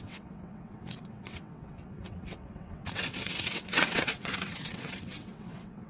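Thin plastic film being peeled off an individually wrapped cheese slice: a crinkly tearing rustle starts about three seconds in and lasts about two seconds. It is preceded by a few soft light taps.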